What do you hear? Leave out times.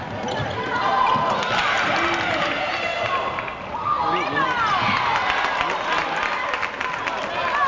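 Basketball game in play in a gym: the ball bouncing on the wooden court, with shouting and chatter from players and spectators throughout.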